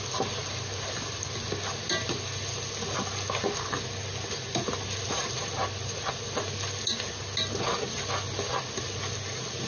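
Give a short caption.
Onions, garlic and whole spices sizzling in butter in a multicooker's inner pot, stirred with a spatula that scrapes and clicks against the pot again and again.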